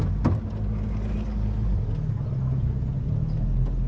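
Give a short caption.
Small boat's outboard motor running steadily at low throttle.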